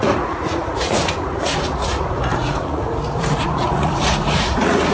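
Knocks and scraping of the flexible dust-extractor hose and its fittings being handled and taken off a combination jointer-planer. There are two sharp knocks in the first second and a louder clatter near the end.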